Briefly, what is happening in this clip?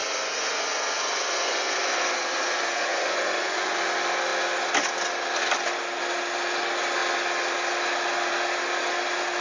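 Bobcat S130 skid-steer loader's diesel engine running steadily under load, its hydraulics working the lift arms and bucket as the machine levers itself up onto a truck.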